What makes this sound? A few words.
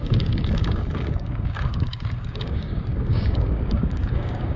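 wind noise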